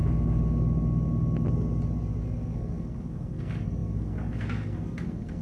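A low steady drone, with a few faint clicks and knocks around the middle as a door is pushed open.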